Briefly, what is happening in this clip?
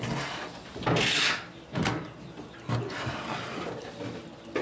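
A large kitchen knife cutting raw beef on a wooden cutting board: irregular knocks of the blade on the wood, with scraping and rubbing between them.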